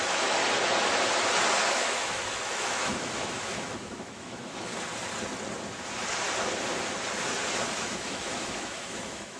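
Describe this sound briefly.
Wind and small waves washing onto a sandy beach.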